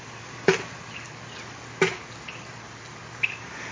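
Two sharp taps about a second and a half apart over a low steady hum, with a brief faint chirp near the end.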